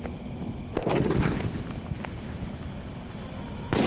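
Aerial firework shot: a sharp pop as it fires about a second in, a hiss as it climbs, then a loud bang near the end as it bursts into crackling. Crickets chirp steadily behind it, about three chirps a second.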